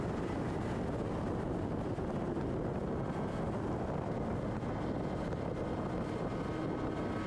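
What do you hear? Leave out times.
Motorcycle engine running on the move, its pitch rising and falling with the throttle under a steady rush of wind noise on the microphone.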